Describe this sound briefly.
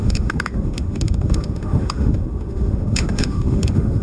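Bicycle rolling along a brick and concrete sidewalk.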